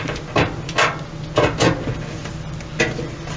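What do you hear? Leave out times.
Cordless drill-driver working inside a steel safe.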